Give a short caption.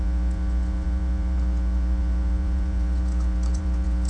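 Steady electrical mains hum.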